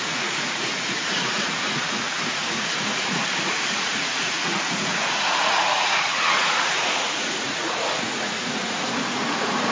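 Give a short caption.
High-pressure water spray from a self-service car wash wand, a steady noisy spray with small swells in level throughout.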